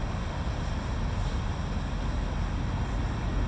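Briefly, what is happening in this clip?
Steady low outdoor rumble with no distinct events, strongest in the deep bass.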